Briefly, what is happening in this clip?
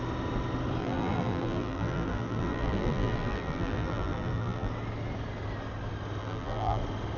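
Motorcycle engine running steadily at cruising speed, heard from on the bike with wind noise.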